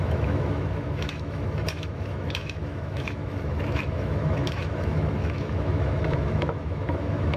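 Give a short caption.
Eggs and tomatoes frying in a non-stick pan, sizzling steadily over a low rumble. A wooden spatula scrapes and taps the pan.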